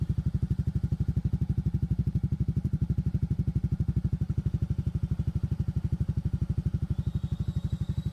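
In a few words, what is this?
scooter exhaust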